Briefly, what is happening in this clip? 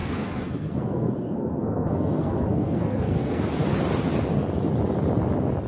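Small sea waves lapping in shallow water, with wind buffeting the microphone in a steady rush.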